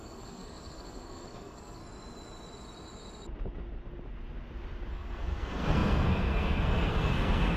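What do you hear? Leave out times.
Shinkansen bullet train passing through the station at high speed without stopping.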